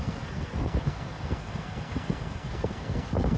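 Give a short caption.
WWII-era Willys and Ford GPW jeeps driving in convoy on a gravel road: a steady engine and tyre rumble, with irregular gusts of wind buffeting the microphone.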